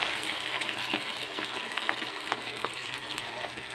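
Thin slices of unripe banana deep-frying in hot oil in a wok: a steady sizzle with small crackles that slowly dies down as the freshly added slices cook.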